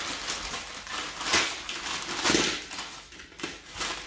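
Plastic bag of broccoli florets crinkling as it is handled and tipped, with the florets rustling and crunching into a plastic colander set in a steel pot. The loudest crunches come about one and a half and two and a half seconds in.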